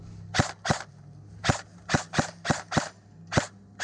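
Airsoft rifle firing single shots: about nine sharp cracks in an uneven semi-automatic string, a third to half a second apart.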